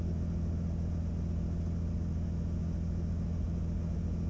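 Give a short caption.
Helicopter's engine and rotor running steadily: a loud, even drone with a strong low hum that does not change.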